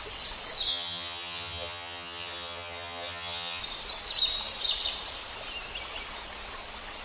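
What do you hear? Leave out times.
Birds chirping now and then in short high calls over a steady low background noise.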